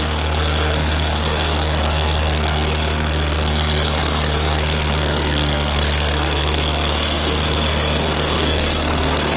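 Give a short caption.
Small electric RC helicopter, a WLtoys V912, in flight, heard from a camera mounted on its own frame. A steady high motor whine sits over a loud, deep rotor hum and rushing rotor wash.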